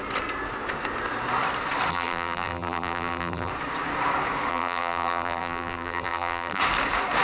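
Road and cabin noise in a moving car, with scattered clicks and rattles, a swell of noise midway, and one sharp bang about six and a half seconds in.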